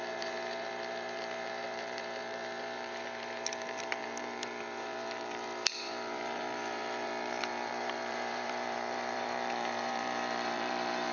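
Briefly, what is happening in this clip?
Expobar Athenea espresso machine's pump running with a steady hum while pulling an espresso shot. It starts abruptly when the brew button is pressed.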